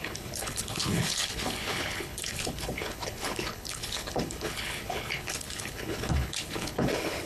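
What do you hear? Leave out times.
Close-up eating sounds of two people chewing fried chicken: wet smacking and slurping mouth noises, with sharp crunches and clicks of the breading and bones now and then.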